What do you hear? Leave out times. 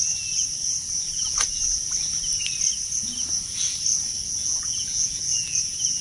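A steady, high-pitched chorus of insects.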